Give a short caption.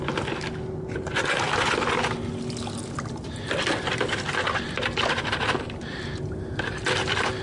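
A starter motor's stator housing being scrubbed by hand in a bucket of cleaning solvent: irregular sloshing and splashing of the liquid, with a few sharp knocks of the metal part against the bucket. A faint steady hum runs underneath.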